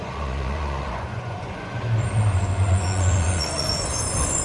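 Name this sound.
garbage truck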